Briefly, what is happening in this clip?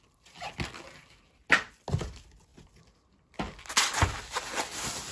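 Coin packaging being handled by hand while it is unpacked: irregular rustles and light knocks.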